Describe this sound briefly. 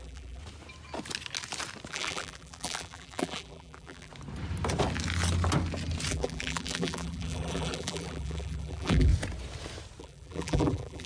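Footsteps on pavement.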